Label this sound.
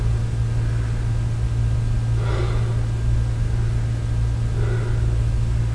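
breathing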